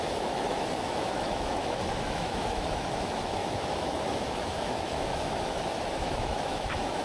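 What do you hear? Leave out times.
Heavy rain pouring onto deep floodwater and onto an umbrella overhead: a loud, dense, steady hiss.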